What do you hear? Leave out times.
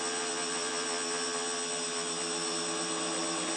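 A tricopter's three motors and propellers whining steadily in flight, heard from the camera on board.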